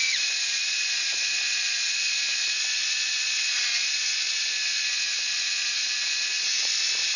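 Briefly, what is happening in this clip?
Homemade scroll saw running as its blade cuts wood.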